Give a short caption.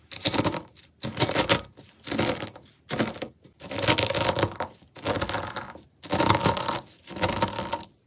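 Brittle coloured flakes crunching and crackling as a steel pestle presses down into them in a glass bowl.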